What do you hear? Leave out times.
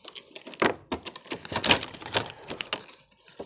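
Clear plastic retail box being pried open by hand.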